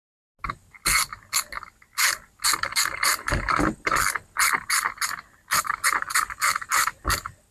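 Hand ratchet clicking in quick short strokes, about three a second, as it tightens the 8 mm nut that holds the blade on a 12-inch electric fan's motor shaft; it starts about a second in.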